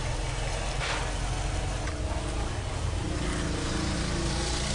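A motor vehicle's engine running close by over a steady low rumble, growing louder about three seconds in and loudest near the end.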